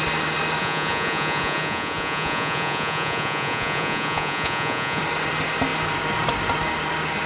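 Stand mixer motor running steadily at medium speed, its whisk beating eggs and sugar into a foam. A few faint clicks come in the middle.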